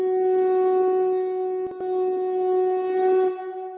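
A conch shell (shankh) blown in one long steady note, briefly broken about two seconds in before it sounds again, fading out near the end.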